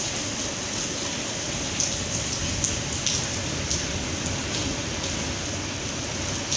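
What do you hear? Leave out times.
Steady rain falling on a wet tiled floor: a continuous hiss with a few sharper drip splashes now and then.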